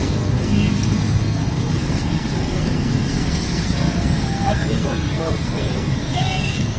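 Steady, loud din of street traffic and vehicle engines, with voices calling in the background through the middle of the shot.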